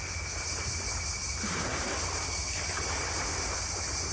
Koh Tong, Thailand - drone log 02/03/2013
cicadas, sea, distand boat
(zoom h2, binaural)
March 2013